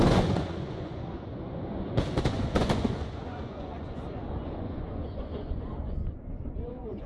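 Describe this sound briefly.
Aerial fireworks display.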